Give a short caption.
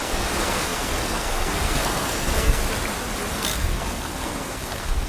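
Steady rush of wind and small waves washing against a rocky shoreline, with wind buffeting the microphone in a low, uneven rumble.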